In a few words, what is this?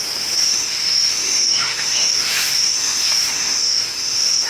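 insects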